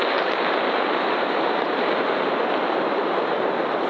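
Super Heavy Booster 7's Raptor engines running in a static fire, 31 of its 33 engines lit. The result is a loud, steady, even rushing noise with no pitch and little deep bass.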